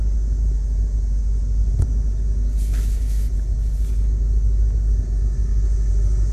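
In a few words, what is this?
car trunk lid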